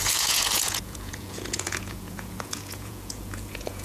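Paper fast-food wrapper crinkling loudly for about a second as a tortilla wrap is pulled out of it, then soft scattered mouth clicks as the wrap is bitten into.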